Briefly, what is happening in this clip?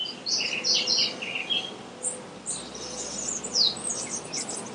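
Small songbirds chirping faintly.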